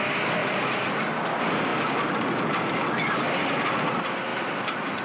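Steady din of a car body assembly line, machinery running, with a few faint clanks.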